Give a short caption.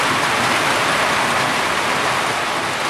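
Steady rain drumming on a corrugated metal roof.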